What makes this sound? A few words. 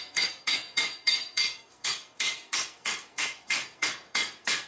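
hammer on anvil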